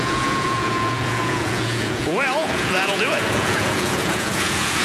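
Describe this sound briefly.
Several USRA dirt-track stock cars' V8 engines running at speed together, a dense steady engine din.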